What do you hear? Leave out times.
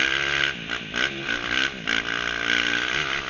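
Dirt bike engine working uphill on a trail, its revs rising and falling constantly, with the throttle briefly shut off several times.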